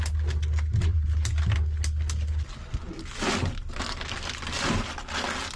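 Plastic food bags crinkling and rustling as food is repacked, with scattered clicks. A low steady hum runs underneath and stops about halfway through.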